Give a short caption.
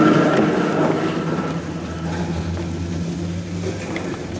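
A rail vehicle running along track: a steady rumble with scattered clicks and knocks from the wheels on the rails.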